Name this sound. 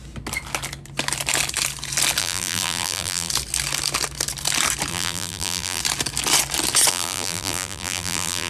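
card pack wrapper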